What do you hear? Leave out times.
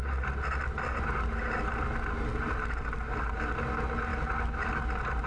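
ATV engine running steadily while riding along a dirt trail, heard from a camera mounted on the quad's front: a loud, even low drone with little change in pitch.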